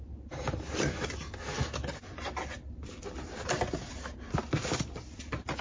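Cardboard box flaps and paper sheets rustling and scraping as a box is opened by hand and its instruction leaflet taken out, with a few sharper knocks and crinkles about half a second in and again around three and a half and four and a half seconds in.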